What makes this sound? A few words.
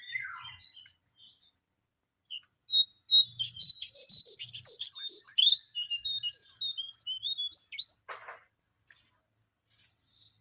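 songbird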